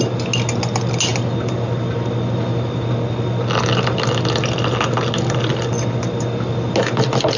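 Melted butter poured from a small glass bowl into a mixing bowl of banana and egg batter, after a few light glass clinks about half a second in. Fork stirring the batter near the end.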